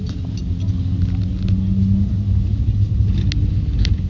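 Pickup truck driving on a dirt road, heard from inside the cab: a steady low rumble of engine and tyres, with a sharp click about three and a half seconds in.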